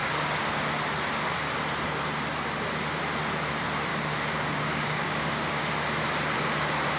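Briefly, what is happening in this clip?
Heavy monsoon rain pouring steadily: a dense, even hiss of downpour.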